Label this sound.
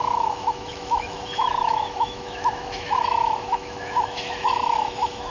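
frog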